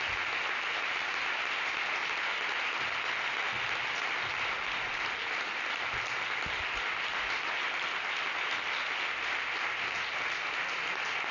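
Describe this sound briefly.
A large seated audience applauding.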